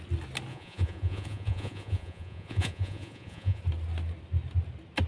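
Wire-mesh snake trap being handled: light clinks and rattles of the mesh, with a few sharp clicks, the loudest a little before the end, and dull low bumps from handling.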